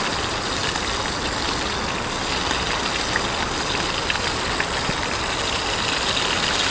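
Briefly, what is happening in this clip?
Pieces of meat sizzling steadily in a titanium frying pan over a wood stove's coals.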